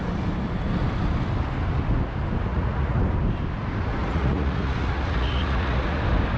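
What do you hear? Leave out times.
Steady road noise of a car driving through town traffic: engine, tyres and rushing air mixed into a constant rumble.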